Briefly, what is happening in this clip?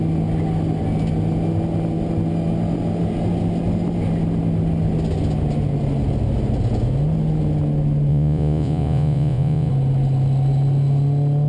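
Race car's engine heard from inside the cabin on a circuit, its note climbing under throttle and sagging off it, dropping sharply at gear changes.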